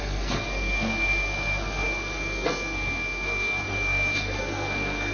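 A steady high-pitched whine over a low hum of workshop machinery, with a few short clinks of metal frames being handled and stacked, the sharpest just under two and a half seconds in.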